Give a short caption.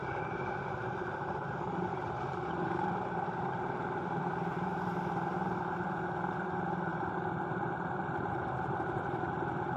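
Steady engine and road noise of a moving vehicle in light road traffic.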